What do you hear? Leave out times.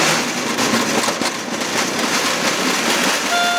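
A homemade rail draisine running along old track, with a steady rushing noise from the ride.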